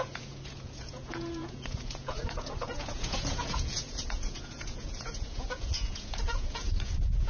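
Chickens clucking quietly as they feed, with a short cluck about a second in and many short scattered taps.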